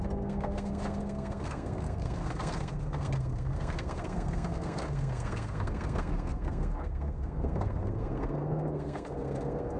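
Opel Corsa A GSI rally car's four-cylinder engine running hard on a gravel road, heard from inside the cabin, with gravel rattling and pinging against the underbody. The engine note drops a little over a second in, then rises and falls with the throttle.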